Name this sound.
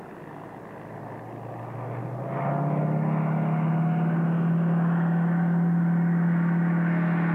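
explosion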